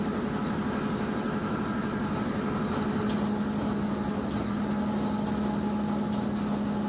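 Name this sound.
machine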